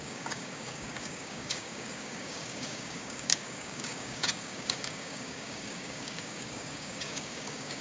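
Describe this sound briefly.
Thin bamboo slivers being worked and peeled by hand: scattered small sharp clicks and snaps.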